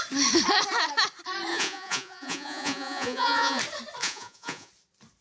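Women's voices exclaiming and laughing over a few sharp hand claps, then a sudden stop about four and a half seconds in.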